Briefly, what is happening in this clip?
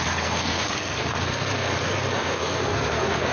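Hyundai Venue compact SUV driving slowly through mud and puddles.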